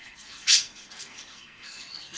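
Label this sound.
budgerigar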